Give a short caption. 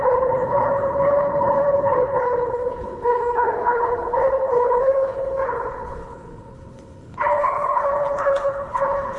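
Hunting hounds baying on a fox's trail: a run of long, loud calls one after another.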